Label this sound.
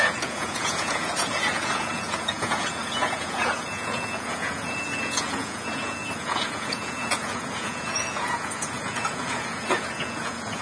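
excavator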